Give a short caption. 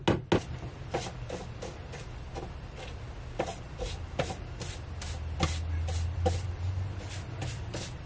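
A small hammer tapping nail-in wire clips into a camper's thin wall panel.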